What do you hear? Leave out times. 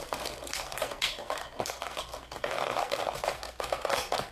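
Plastic packaging crinkling and clicking as an action figure is worked out of its plastic tray: a dense run of rustles and sharp clicks.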